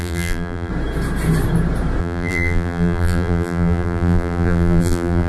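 Steady low rumble of a motor vehicle's engine, with a few faint clicks.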